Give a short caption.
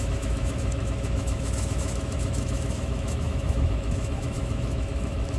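Pickup truck engine idling steadily, a low even rumble, with scattered faint ticks over it.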